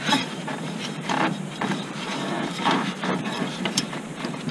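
Hand-fitting noises as an oiled O-ring connector on the PCV hose is worked into a metal intake pipe: a series of short scrapes and knocks of rubber and plastic against metal, with a sharper click about four seconds in.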